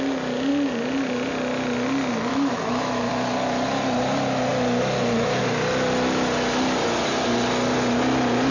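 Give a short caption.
Modified diesel engine of a Chevrolet Silverado pickup held at high revs under full load while pulling a weight-transfer sled.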